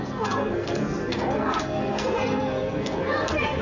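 Background chatter of several people talking at once in a large room, with no single voice close by.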